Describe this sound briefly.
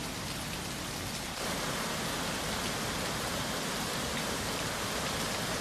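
Rushing water of a river waterfall and rapids, a steady even hiss.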